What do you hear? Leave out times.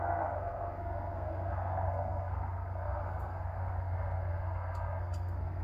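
Steady outdoor background noise.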